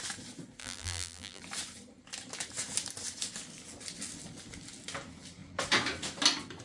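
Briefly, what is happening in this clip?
Foil bag crinkling and rustling as it is handled.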